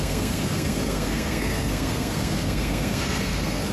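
Steady noise of running workshop machinery, an even hiss and rumble with no rhythm, with two faint, brief higher sounds about one and a half seconds in and about three seconds in.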